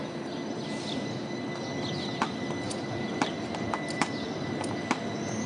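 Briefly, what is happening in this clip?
Street ambience as a CAF Urbos 3 tram rolls slowly past: a low steady rumble of the tram and street with a thin steady high tone under it. Birds chirp throughout, and about eight sharp clicks sound at irregular moments.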